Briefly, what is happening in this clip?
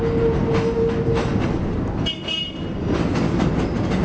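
NYC Subway track geometry car TGC4 running into and through the station.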